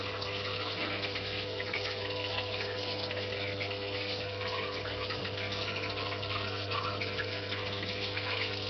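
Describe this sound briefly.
Aquarium pump humming steadily, with water trickling and dripping continuously in the tank.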